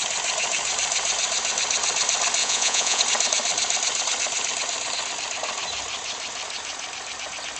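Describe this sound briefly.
Carette 147/2 live-steam toy engine running fast.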